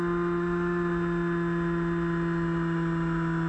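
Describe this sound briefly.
Finwing Penguin RC plane's electric brushless motor and pusher propeller running at high throttle in flight.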